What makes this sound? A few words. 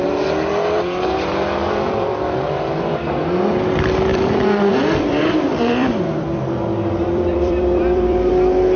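car engine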